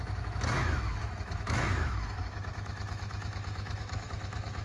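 A 1992 Ducati 888 Strada's 888 cc Desmoquattro L-twin idling, blipped twice by the throttle about a second and a half and one and a half seconds in, each rev rising and falling back quickly before it settles to a steady idle.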